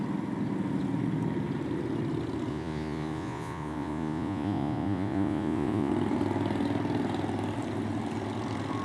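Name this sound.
engine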